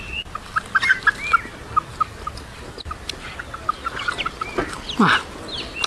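Chickens clucking: a run of short, repeated clucks, with one louder call about five seconds in that falls sharply in pitch.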